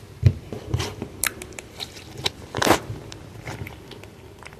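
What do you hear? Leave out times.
Glossy slime being stretched, squeezed and kneaded by hand, giving runs of wet clicks and pops in two spells with a short pause between.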